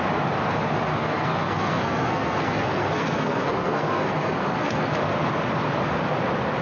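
Steady rushing outdoor noise, with one brief click about four and a half seconds in.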